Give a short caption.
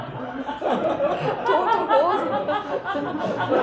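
Several people laughing together at a joke, the laughter continuous and overlapping.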